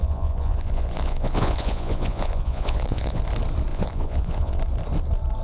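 Dash-cam recording from inside a car as it runs off the road into a grassy ditch and field: a heavy low rumble with wind buffeting the microphone, and a burst of jolts and rattles about one to two and a half seconds in as the car goes over the rough ground.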